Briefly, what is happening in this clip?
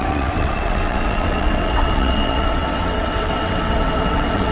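DB Cargo Class 66 diesel locomotive, with its two-stroke EMD V12 engine, rumbling as it hauls a container freight train slowly through the station. Over it rises a high, wavering squeal of wagon wheels on curved track that slowly rises and falls in pitch.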